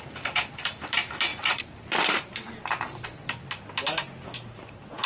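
Irregular small metallic clicks and taps of hand tools on the cut end of a wire rigging cable, with one short louder scrape about one and a half seconds in. The cable end is being cleaned up so the Sta-Lok terminal's nut will slide over it.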